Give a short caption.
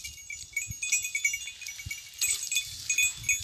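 Small bell on a goat's collar jingling continually as the goat grazes and moves, with soft low bumps and rustles underneath.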